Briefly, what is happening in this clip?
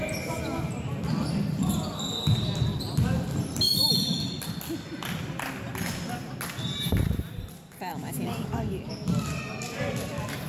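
Basketball game in a large, echoing gym: the ball bouncing on the wooden court among many short knocks, under a steady mix of indistinct voices from players and spectators.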